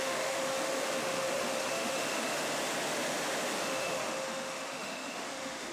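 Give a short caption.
A bus's electric cooling fans running at full blast behind the rear grille.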